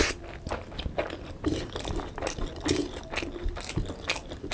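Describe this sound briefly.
Eating noodles by hand.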